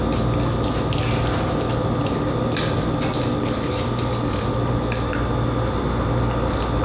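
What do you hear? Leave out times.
Close-miked chewing and wet squishing of soft food eaten by hand from a sauce-filled dish, with scattered small mouth clicks and smacks over a steady faint hum.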